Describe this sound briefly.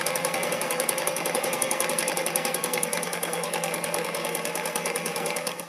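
Vintage domestic sewing machine stitching continuously through a layered quilt patch.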